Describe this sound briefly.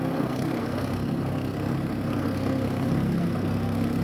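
Galangal and lemongrass chopping machine running steadily as galangal rhizomes are fed into its hopper and chopped.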